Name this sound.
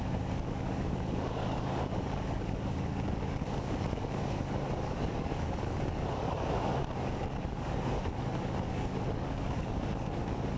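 motorcycle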